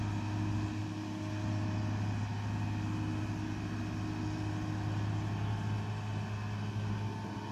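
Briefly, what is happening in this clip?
Truck-mounted crane's engine running steadily under load as it hoists a mobile home.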